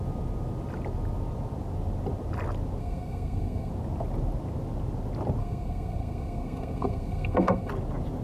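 Steady low wash of water and wind around a fishing kayak, with a few faint clicks. About seven seconds in there is a short, loud double knock.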